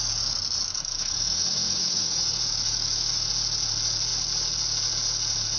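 Old Volvo's engine idling, with a steady high-pitched whirr and a low hum running evenly throughout.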